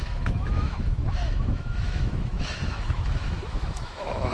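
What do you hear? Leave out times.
Wind buffeting the microphone.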